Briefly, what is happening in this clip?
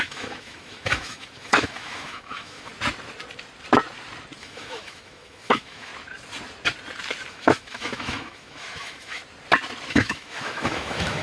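Irregular sharp wooden knocks as pieces of split firewood are handled and set down.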